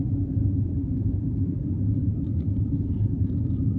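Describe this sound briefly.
Airliner jet engines and rushing airflow heard from inside the cabin during the climb after take-off: a steady, even low rumble with a constant hum running through it.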